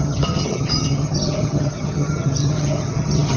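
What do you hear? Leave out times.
Laundry being handled at a twin-tub washing machine over a steady low hum.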